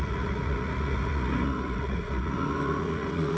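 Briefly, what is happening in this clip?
Locost race car's engine heard from inside its open cockpit at racing speed, the note climbing steadily under acceleration.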